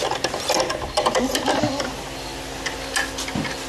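Small metal clicks and rattles of a barrel-bolt gate latch and a carabiner clipped through it being handled. A quick run of clicks comes in the first second and a half, and one sharper click near the end.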